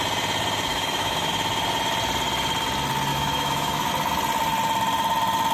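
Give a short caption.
Belt-driven twin-cylinder piston air compressor with an electric motor running steadily, a fast mechanical clatter from the pump with a steady whine running through it.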